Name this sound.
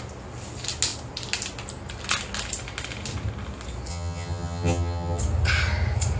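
jelly beans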